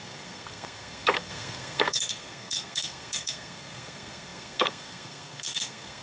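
Wright Tool 3/8-inch drive ratchet with a 41-tooth head clicking as it is worked by hand, in a few short runs of sharp clicks with pauses between.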